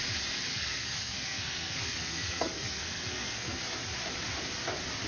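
Food sizzling steadily in a hot wok.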